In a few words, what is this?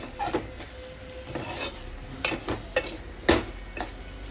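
stirring ladle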